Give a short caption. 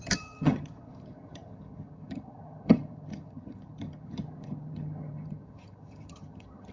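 Small metal clicks and knocks as the screws holding a Model A Ford horn together are backed out with a screwdriver and handled.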